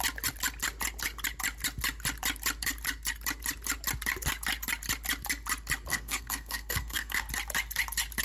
Sound effects > Objects / House appliances
FOODCook-Samsung Galaxy Smartphone, CU Mixing, Egg Yolks, Liquid, In Bowl Nicholas Judy TDC
Mixing liquid egg yolks in a bowl.
eggs, mix, foley, bowl, Phone-recording, yolk